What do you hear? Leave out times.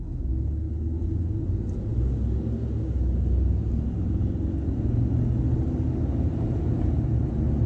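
Vehicle engine and road noise heard from inside the cabin.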